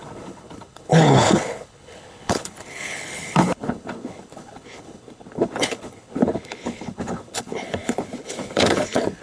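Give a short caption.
Hand tools working at a truck's fuel line fitting.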